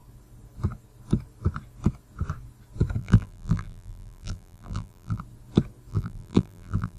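Computer keyboard keys tapped one at a time at an uneven pace, each a short dull click, as a password is typed. A faint steady hum runs underneath.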